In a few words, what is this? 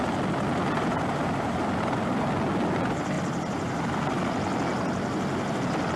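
helicopter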